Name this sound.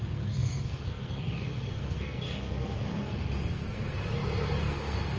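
outdoor ambience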